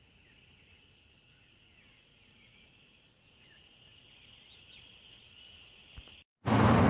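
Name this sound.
passing vehicle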